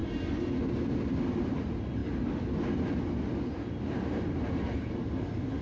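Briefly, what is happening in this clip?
Tokyo Metro 05 series electric commuter train running along the track, heard from inside the car: a steady running noise of the wheels on the rails.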